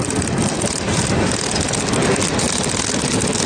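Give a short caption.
BNSF freight train passing, a continuous rumble of its cars with some wheel clatter, heard from a moving bicycle with wind noise.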